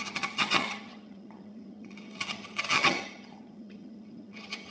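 Steel bench chisel paring wood out of a notch in a 2x4 by hand, widening a notch that fits too tight. Three pushes about two seconds apart, each a second-long run of crackling and scraping as chips come away.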